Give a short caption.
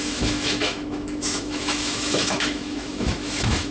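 Cardboard box and plastic wrap being handled as a heavy boxed statue is lifted out of its shipping box: rustling and scraping with scattered knocks.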